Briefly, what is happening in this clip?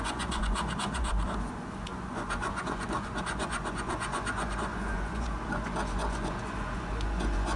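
A coin scratching the coating off a paper scratch card with quick, rapid strokes, in several short runs separated by brief pauses.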